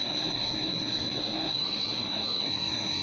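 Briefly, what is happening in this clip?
Single-screw extruder and its electric drive motor running on a pet-chew production line: a steady machine drone with a high, constant whine.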